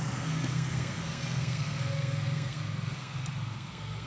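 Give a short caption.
Car petrol engine idling, heard up close under the open hood while the ignition coil connectors are being worked on.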